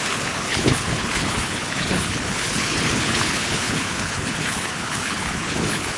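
Wind buffeting the microphone in uneven gusts, a low rumble with a stronger gust about half a second in.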